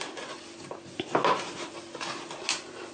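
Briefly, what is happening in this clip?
Fingers kneading sticky no-bake cookie dough in a plastic bowl.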